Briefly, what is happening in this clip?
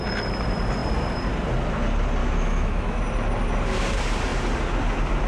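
Hong Kong tram running, heard from inside the car: a steady rumble with street traffic noise.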